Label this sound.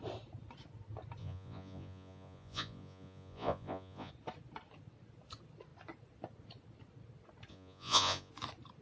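chewing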